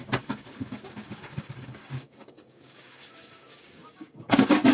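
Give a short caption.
Washing up at a stainless steel kitchen sink: tap water running while a pan is rinsed and scrubbed, with scattered knocks and clatter against the sink. The sound breaks off abruptly a few times.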